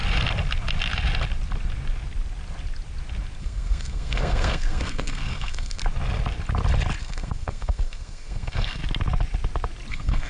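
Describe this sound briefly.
Wind buffeting the microphone in a steady low rumble, with water splashing and slapping against a kayak hull in irregular bursts.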